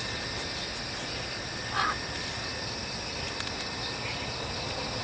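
Rural roadside ambience: a steady low rumble with faint insect trilling, and one short bird call about one and a half seconds in.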